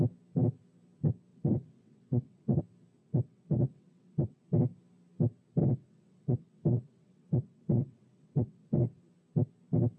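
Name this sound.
heartbeat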